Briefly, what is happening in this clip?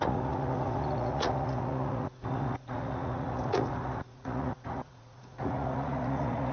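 A faint steady low hum with a few sharp clicks. The sound cuts out to silence several times for a moment.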